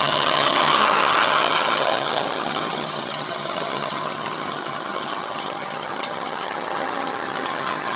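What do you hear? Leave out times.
A Tri-ang model goods train running past on the track, its wagons' wheels rattling steadily along the rails.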